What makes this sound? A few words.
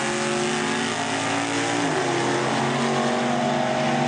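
drag car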